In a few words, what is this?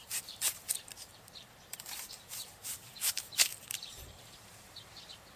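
onion peeling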